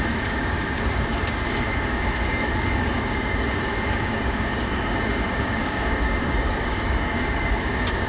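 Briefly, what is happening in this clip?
Lamborghini Gallardo LP560-4's V10 engine running steadily at low speed, heard from inside the cabin with road noise, with no revving.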